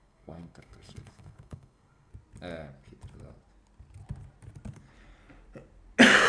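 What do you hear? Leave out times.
Computer keyboard typing in short runs of key clicks.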